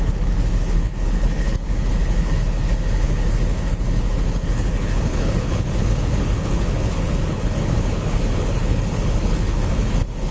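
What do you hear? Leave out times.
Helicopter in flight, heard from on board: a loud, steady engine and rotor drone with a thin, steady high whine over it.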